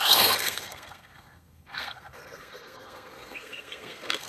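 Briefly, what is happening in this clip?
Electric RC cars driving on a dirt track.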